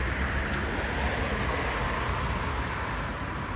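Outdoor city street noise: a passing road vehicle's hiss swells and fades in the middle, over a steady low rumble.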